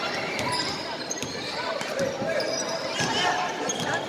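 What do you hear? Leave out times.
Basketball game in a gym hall: players and spectators calling out over the play, and a ball being dribbled on the wooden court.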